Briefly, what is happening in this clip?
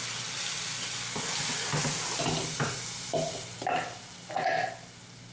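A blended mix of tomato, bacon, garlic and onion hits a hot oiled saucepan and sizzles at once.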